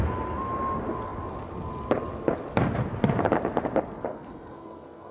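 Aerial firework shells bursting: a deep boom with a rolling rumble at the start, then a quick run of sharp cracks and reports about two to four seconds in, dying away near the end.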